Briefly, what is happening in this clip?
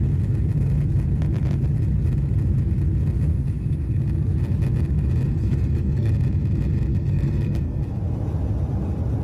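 Boeing 777-300 airliner cabin noise in the climb after take-off: a loud, steady low rumble of jet engines and airflow.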